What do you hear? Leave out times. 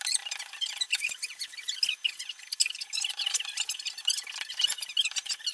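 Wooden hand rammer packing foundry sand into a wooden moulding flask: a continuous gritty crunching and scraping of sand, with a few faint knocks.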